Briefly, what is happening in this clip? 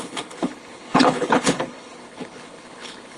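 Handling noise from work on a metal chassis: scattered clicks, taps and scrapes from hands and tools, in a few short clusters with quiet between.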